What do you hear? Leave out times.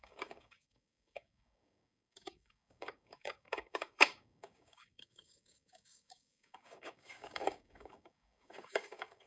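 Small plastic toy kitchen pieces and packaging being handled, heard as scattered clicks, taps and crinkly rustles in short bursts with gaps of silence between.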